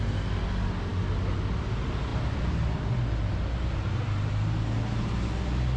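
City street traffic: vehicle engines running close by, a steady low rumble under an even hiss.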